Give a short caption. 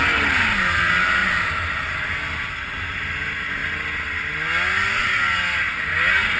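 Snowmobile engine revving up and down over and over under load in deep powder, over a steady hiss.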